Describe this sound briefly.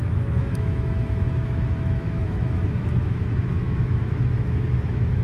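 Steady low rumble inside the cabin of a Boeing 787-8 airliner in flight, with no breaks or sudden sounds.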